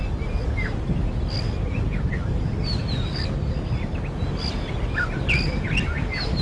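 Wild birds chirping with many short whistled and sliding calls, busiest near the end, over a steady low background rumble.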